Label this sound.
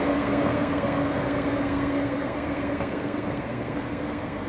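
diesel train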